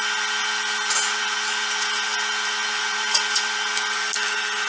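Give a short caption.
Scattered small clicks, snaps and rustles of wires and plastic plug connectors being handled, over a steady hum.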